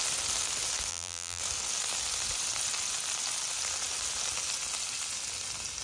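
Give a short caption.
Chopped green peppers frying in oil in a frying pan over a wood fire.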